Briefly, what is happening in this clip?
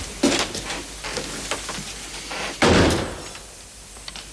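A few light knocks.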